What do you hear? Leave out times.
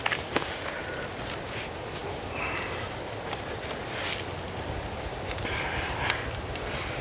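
Wooden sticks and cord being handled on a stick tabletop: light knocks and rustles.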